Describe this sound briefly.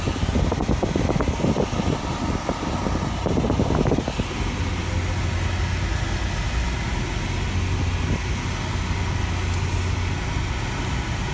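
Engine and road noise heard inside a moving car's cabin: a steady low hum.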